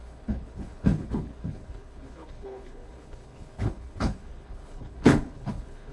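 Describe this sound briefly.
A chair being knocked and banged about on the floor, acted out as a show of frustration.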